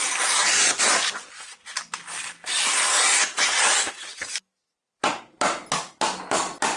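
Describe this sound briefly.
A restored long kitchen knife slicing through a sheet of paper in about seven separate hissing cuts.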